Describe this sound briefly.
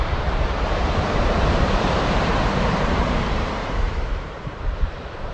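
Wind buffeting the microphone over the steady rush of surf breaking on a sandy beach below.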